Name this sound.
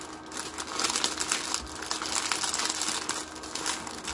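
plastic packaging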